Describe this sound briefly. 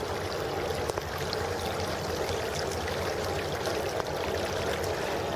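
Steady rushing of water on a stony beach.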